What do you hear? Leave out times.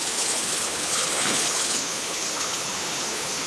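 Steady rain falling and splashing into standing water on a sidewalk and lawn, an even hiss of drops.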